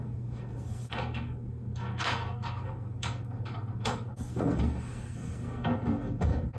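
A mailbox being fitted onto its metal post by hand: scattered clicks, taps and clunks of the parts and fittings, with a heavier thump about two-thirds of the way through.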